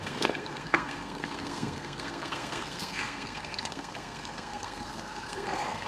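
Sambal chili paste frying in oil in a nonstick wok: a steady soft sizzle with scattered small pops, and one sharper click about half a second in.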